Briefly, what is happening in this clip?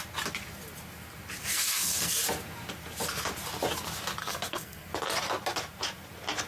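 Scissors snipping short cuts into grey cardstock, a few quick snips at a time, with the card rustling as it is handled and turned.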